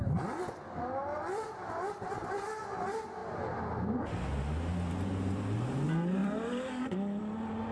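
High-performance car engines revving and accelerating hard in quick succession, the pitch climbing with each run up the revs: first a Mercedes-Benz SLS AMG's V8, then Ferrari V12s. The sound changes abruptly twice as it cuts from one car to the next.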